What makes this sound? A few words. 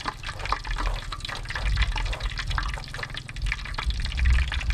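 frying oil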